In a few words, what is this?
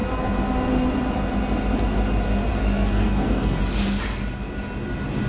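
freight train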